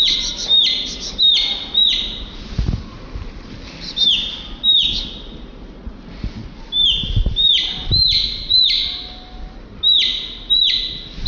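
A chick peeping loudly and over and over, each peep a quick falling note, about two half a second in runs with short breaks: the distress calls of a chick held near a predator.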